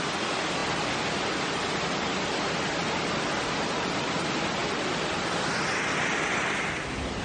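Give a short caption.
Steady rushing of running water, like a small waterfall or stream.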